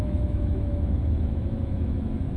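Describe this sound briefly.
Interior drive sound of a Scania L94IB city bus: the DC09 five-cylinder diesel's low rumble with the ZF Ecomat 5HP600 automatic gearbox whining over it. The whine sags and fades in the first part.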